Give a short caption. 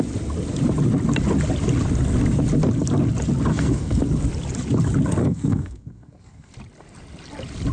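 Wind rumbling on the microphone of a camera mounted on a sea kayak, with water sloshing and splashing against the hull and paddle.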